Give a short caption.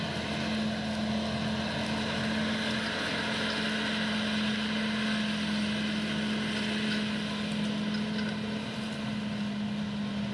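John Deere 8345R tractor's six-cylinder diesel running steadily under load while pulling a cultivator through stubble, mixed with the noise of the discs and tines working the soil.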